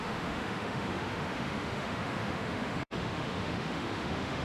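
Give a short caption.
River rapids rushing in a loud, steady roar of whitewater over boulders.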